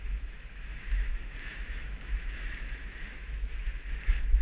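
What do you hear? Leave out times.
Wind buffeting the microphone of a helmet camera while skiing fast downhill.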